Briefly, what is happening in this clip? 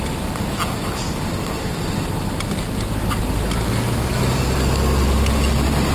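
Busy city traffic heard close beside a coach bus.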